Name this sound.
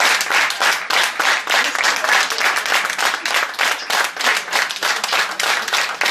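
applause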